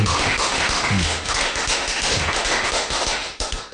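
A small audience clapping, a quick irregular patter of hand claps that thins out and stops shortly before the end. A man's brief "응" sounds over it near the start.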